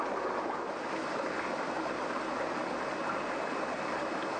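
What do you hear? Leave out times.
Steady rushing and bubbling of water from aquarium filters and air pumps running in many tanks. The noise shifts slightly in tone a few times as the shots change.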